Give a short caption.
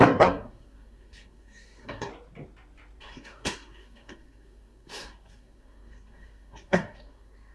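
Knocking on a door.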